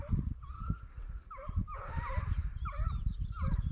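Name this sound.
hound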